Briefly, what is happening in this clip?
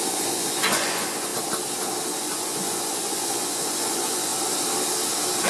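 Steam locomotive on the Harz narrow gauge blowing off steam: a loud, steady hiss.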